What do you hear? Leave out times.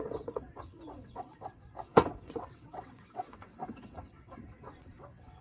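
Chickens clucking over and over.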